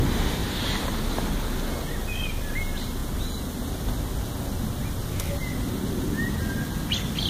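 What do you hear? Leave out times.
Scattered faint bird chirps over a low outdoor rumble.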